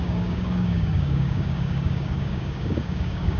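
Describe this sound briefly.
A low, steady engine hum.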